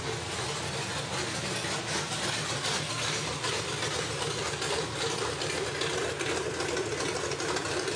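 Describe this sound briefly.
Ford 5.4-litre V8 fitted with aftermarket camshafts and long-tube headers, idling steadily, its vacuum lines connected and no vacuum leaks.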